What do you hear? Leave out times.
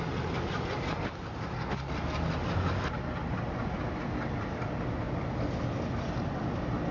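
Diesel engine of an OSE MLW MX627 locomotive (A501) running steadily as the locomotive moves slowly along the track.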